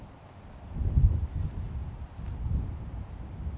Pleasant Hill, MD, USA - Ququ